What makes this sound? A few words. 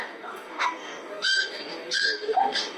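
dog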